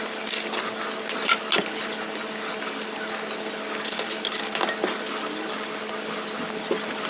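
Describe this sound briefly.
Hands shaping soft yeast dough into balls and setting them down on a parchment-lined baking tray: faint, scattered soft pats and clicks over a low steady hum.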